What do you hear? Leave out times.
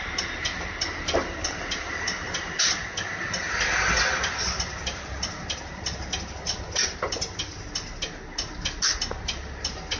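Interior running sound of an Isuzu Erga Mio (PDG-LV234N2) city bus.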